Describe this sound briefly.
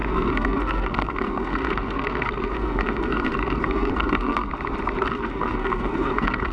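Steady rolling rumble of a bicycle moving at about 12 km/h over a dirt forest track and worn pavement, mixed with wind noise on the action camera's microphone.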